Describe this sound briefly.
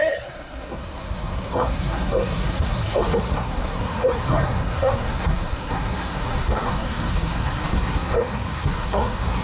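Steam locomotive pulling out with a train.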